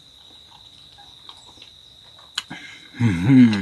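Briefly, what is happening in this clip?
Insects chirring steadily at a high pitch, with a few light clicks of a fork on a plate.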